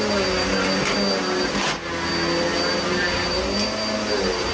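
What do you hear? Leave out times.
Upright commercial vacuum cleaner running on carpet, its motor hum wavering up and down in pitch as the nozzle is pushed back and forth, over a steady high whine.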